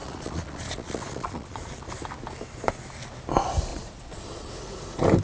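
A shop towel rubbing and wiping inside a motorcycle wheel bearing in its sprocket carrier, with faint scuffs and small clicks. There is a short knock near the middle and a louder dull knock near the end.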